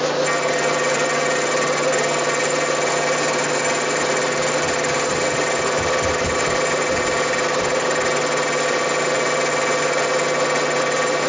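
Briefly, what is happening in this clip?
Milling machine running a T-slot cutter through a side pass along a T-slot as the table feeds the work past it, with a steady hum.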